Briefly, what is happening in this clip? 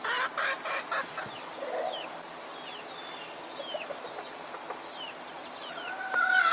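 Chickens clucking.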